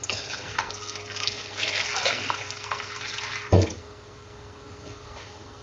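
Milk being poured into a cooking pan, a steady splashing stream for about three and a half seconds, then a single knock.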